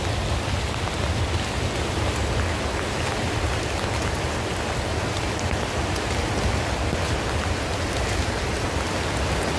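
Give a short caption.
Steady rain falling on forest leaves, with a few scattered louder drips.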